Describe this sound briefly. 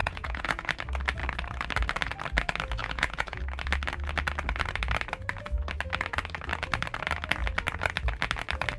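Continuous typing on a NuPhy Gem80 mechanical keyboard with an aluminium case and PBT keycaps: a dense, unbroken stream of key clacks.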